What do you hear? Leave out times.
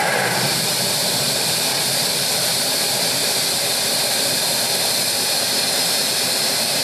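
Bell 427 helicopter's Pratt & Whitney PW207D turboshaft engine starting up.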